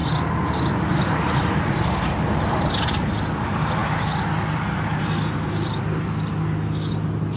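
Male house sparrow chirping: a string of short, high cheeps at about two a second, irregularly spaced, over a steady low rumble.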